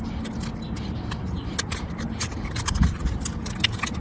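Blue masking tape being pressed and smoothed onto a 3D-printed plastic part, giving scattered crinkling clicks, over a low steady background rumble.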